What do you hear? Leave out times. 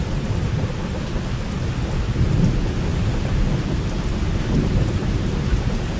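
Thunder rolling overhead over steady rain.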